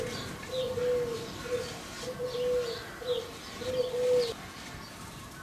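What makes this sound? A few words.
dove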